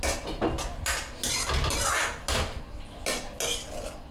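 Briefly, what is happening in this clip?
A metal utensil scraping and clanking against a wok in quick, uneven strokes, scraping out the last of the dish.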